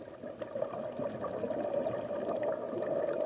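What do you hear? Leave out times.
Underwater ambience.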